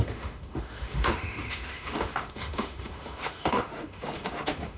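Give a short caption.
Handling noise from a doll and its loose parts being handled: irregular small clicks, taps and rustles.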